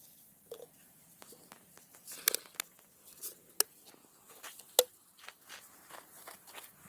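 Scattered crunches and sharp clicks of empty plastic bottles and dry straw being handled, the loudest click about five seconds in.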